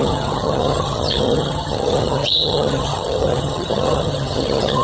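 Short, sharp bird call notes: a faint one about half a second in, a louder sharp chip about halfway through, and another faint one near the end, over a steady low background murmur.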